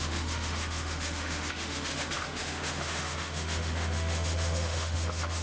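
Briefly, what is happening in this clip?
Hand-sanding a fibreglass boat hull by hand: quick, repeated scratchy strokes.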